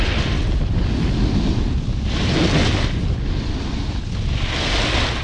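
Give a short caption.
Heavy wind buffeting the microphone at about 50 km/h, with a snowboard's edge scraping and hissing through groomed snow.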